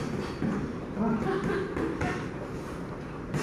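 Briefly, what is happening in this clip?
Boxing gloves landing on a sparring partner's gloves and guard: several sharp slaps, irregularly spaced.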